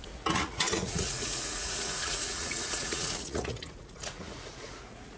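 Kitchen tap running for about two and a half seconds, with a few knocks just before it starts and after it stops.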